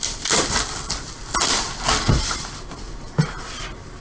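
Handling noise from a shrink-wrapped cardboard trading-card box: crinkling and scraping with several sharp taps in the first three seconds, then fainter rustling.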